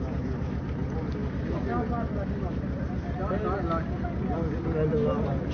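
A motor running with a steady low throb, about ten pulses a second, with faint voices over it.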